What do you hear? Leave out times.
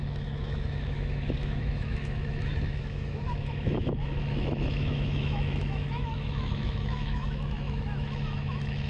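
An engine running steadily at one constant pitch, with faint voices in the background.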